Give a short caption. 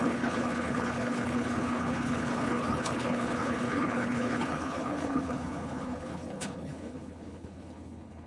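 Grizzly G9972Z metal lathe running at a steady speed with a constant motor and gear hum.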